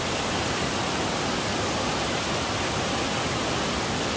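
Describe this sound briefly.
Mountain waterfall pouring down a rock face: a steady, even rush of falling water.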